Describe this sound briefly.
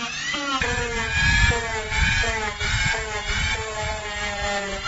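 Handheld rotary tool with a sanding drum running at high speed, sanding the metal arm of a glazing point driver. Its whine dips and rises in pitch as the drum is pressed on and eased off.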